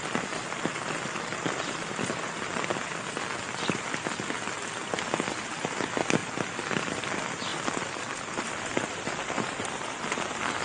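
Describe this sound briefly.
Heavy rain falling steadily on wet ground, with muddy runoff water flowing along the field's channels.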